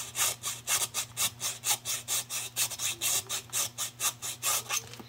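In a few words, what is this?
needle file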